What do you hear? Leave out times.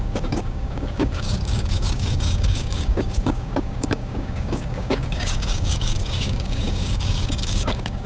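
Abrasive sanding stick rubbed back and forth on a plastic quadcopter propeller blade, taking off material to balance the blade. It comes in spells of raspy strokes, with scattered sharp clicks and taps as the prop is handled.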